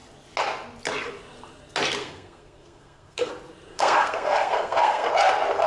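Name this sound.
spoon stirring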